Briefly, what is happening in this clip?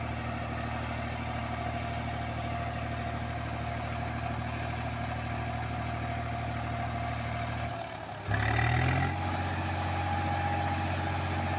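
Swaraj 735 FE tractor's three-cylinder diesel engine running with a loaded trailer.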